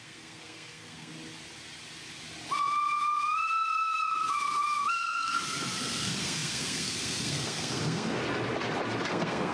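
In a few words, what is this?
steam train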